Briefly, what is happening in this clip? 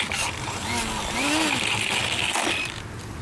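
Small foam RC model plane rolling and tipping over on a gravel track: scattered clicks and gravel crunches.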